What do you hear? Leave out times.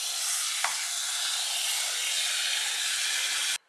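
Espresso machine steam wand hissing steadily, starting and cutting off abruptly.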